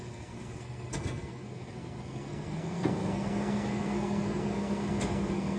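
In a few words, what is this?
garbage truck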